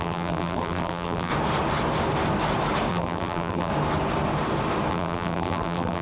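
Foam sponge brush spreading Mod Podge sealer over the rough, faceted drills of a diamond painting: a scratchy rubbing in quick repeated back-and-forth strokes. A steady low hum runs underneath.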